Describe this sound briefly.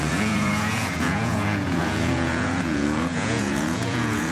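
Engines of vintage motocross sidecar outfits and motorcycles racing, several running at once, their pitch rising and falling again and again as the riders open and close the throttle.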